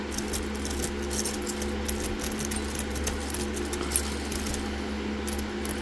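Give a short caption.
Lock pick rake scraping and rattling over the pins inside the keyway of a Zeiss Ikon SK6 cylinder lock: a continuous run of small metallic clicks and scratches. A steady low hum runs underneath.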